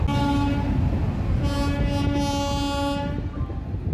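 Indian Railways train horn sounding two blasts, a short one of about a second and then a longer one of about a second and a half, over the low rumble of the moving train.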